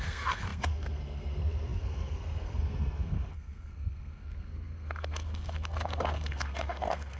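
Car engine rumbling low and steady as its tyre rolls over objects: an aerosol deodorant can hisses briefly at the start with a couple of sharp clicks. In the second half, thin plastic bowls crack and crunch under the tyre in a quick run of snaps.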